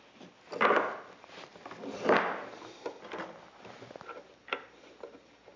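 Wooden chair-frame pieces knocking and sliding on a workbench as they are handled and set in place: two louder knocks about a second and two seconds in, then light taps and clicks.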